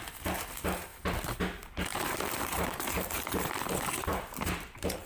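Plastic bags crinkling as they are handled: light, scattered rustles at first, then dense, continuous crinkling from about one and a half seconds in, easing off near the end.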